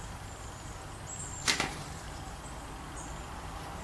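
A cloth wiping the underside of an engine oil pan: faint rubbing with a high squeak, and one sharp knock about one and a half seconds in.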